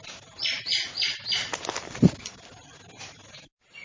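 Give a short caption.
Young bulbul calling.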